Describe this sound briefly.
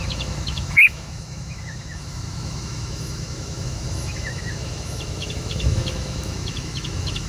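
Birds chirping and calling.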